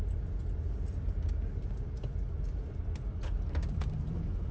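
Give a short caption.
Steady low rumble of a car driving, its road and engine noise heard from inside the cabin, with scattered light ticks.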